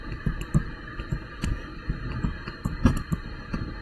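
Light, irregular clicks and taps of a stylus pen on a touchscreen while handwriting, a few a second.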